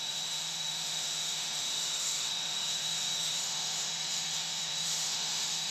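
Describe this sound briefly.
Handheld cut-off saw (chop saw) running steadily at high speed as its blade cuts through concrete pipe, with a high whine over the engine note.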